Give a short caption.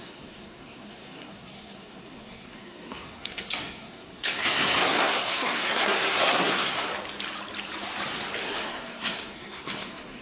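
Alligator thrashing and lunging in a pool while feeding, splashing and churning the water in bursts.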